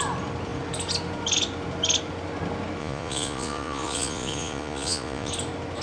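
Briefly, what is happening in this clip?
Outdoor field ambience: scattered short, high chirps at an irregular pace.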